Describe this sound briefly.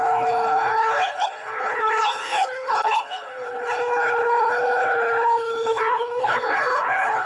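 Wolf hybrid puppy howling again and again in long howls that rise and fall in pitch, set off by an alarm clock that sounds beneath them.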